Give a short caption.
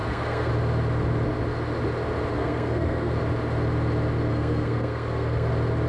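GM 4-71 two-stroke supercharged diesel engine (a Detroit Diesel "Screaming Jimmy") running steadily at idle with no load while it warms up.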